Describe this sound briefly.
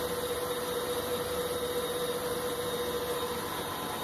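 Power Wheels ride-on car's 18-volt BaneBots electric motors running flat out on a roller dyno.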